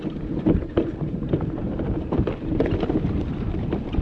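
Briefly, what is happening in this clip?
Mountain bike ridden fast down rough dirt singletrack, heard through a chest-mounted action camera: wind buffeting the microphone over the constant rattle and knocking of the bike and tyres on the bumpy trail, with a few sharper clacks.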